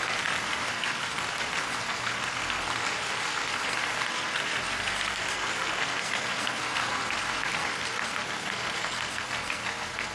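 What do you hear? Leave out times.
A flock of waterbirds taking off and flying low over the water: many wingbeats and feet splashing on the surface make a steady, dense spatter like rain.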